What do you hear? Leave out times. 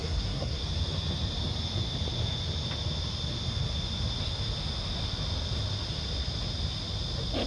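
A steady, high-pitched insect chorus drones on unchanged over a constant low rumble, with a faint click or two.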